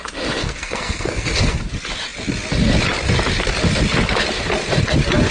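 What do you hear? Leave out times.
Mountain bike riding down a rough dirt singletrack: tyre noise on dirt and roots with the rattle and clatter of the bike over bumps, and a steady low rumble.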